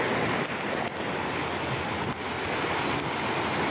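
Surf breaking and washing over shoreline rocks in a steady rush, with wind buffeting the microphone.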